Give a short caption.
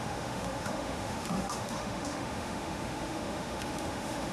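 Hard crab shells and legs clicking and knocking as live crabs are handled: a few sharp clicks.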